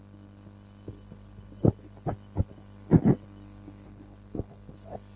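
Steady low electrical mains hum with a handful of short soft thumps scattered through the middle, the loudest pair about three seconds in.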